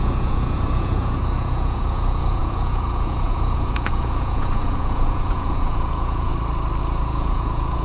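Motorcycle engine running steadily while the bike is ridden, a continuous low engine drone with no breaks.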